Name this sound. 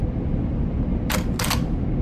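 clicks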